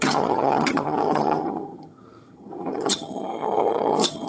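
1973 Gottlieb Home Run electromechanical pinball machine in play: the ball rolling across the playfield, with several sharp clacks from the flippers, kickers and relays.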